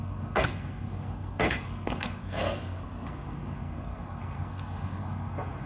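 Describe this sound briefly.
Hammer striking the handle of a screwdriver set into a coconut's eye, driving it through the shell.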